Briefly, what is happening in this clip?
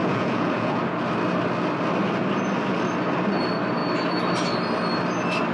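HB-E300 hybrid railcar rolling slowly into a station platform, heard from inside the train: steady running noise over a low hum.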